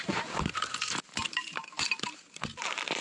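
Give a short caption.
Dead wood being chopped and broken up for a campfire: irregular sharp cracks and knocks.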